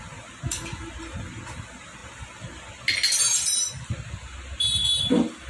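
Metal hand tools clinking and scraping on a bare motorcycle engine: a sharp click about a second in, then two loud, harsh metallic scrapes, one around the middle and one near the end.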